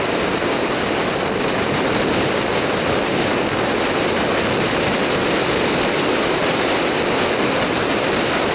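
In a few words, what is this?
wind noise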